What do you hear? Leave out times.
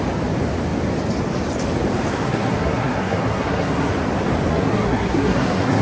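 Ocean surf breaking and washing up a sandy beach.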